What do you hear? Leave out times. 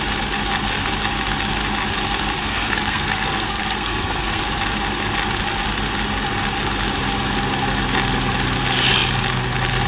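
Motor scooter engine running steadily at cruising speed, mixed with a constant rush of wind and road noise.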